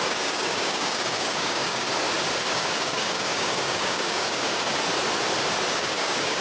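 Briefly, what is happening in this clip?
Wide curtain waterfall pouring over a rock ledge into the churning pool below: a loud, steady rush of falling water.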